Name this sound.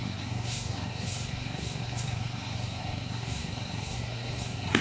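hum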